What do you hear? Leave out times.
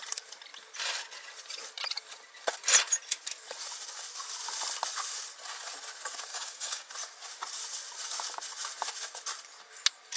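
Dry straw rustling and crackling as it is pulled loose from a compressed bale and packed by hand into a chicken coop as bedding.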